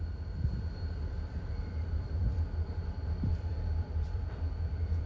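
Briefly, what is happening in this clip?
A pair of diesel locomotives running past at close range.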